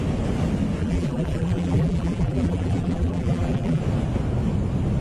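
Flash-flood debris flow: a torrent of muddy water and boulders rushing down a rocky channel, heard as a loud, steady, low rushing noise.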